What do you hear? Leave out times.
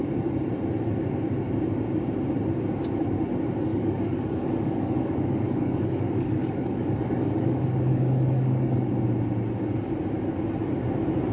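Steady low rumble heard inside a stopped car: its engine idling and traffic passing on the road in front.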